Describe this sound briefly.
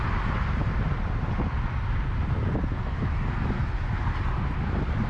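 Wind buffeting the microphone of an action camera on a moving bicycle, a steady rumble with a hiss of passing road traffic mixed in.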